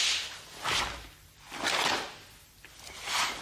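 A karateka's gi swishing sharply with each technique of a kata, four times about a second apart, the first the loudest.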